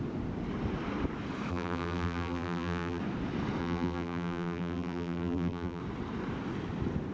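Wind buffeting the microphone in a steady low rumble, over the hiss and wash of small waves on a shallow lagoon.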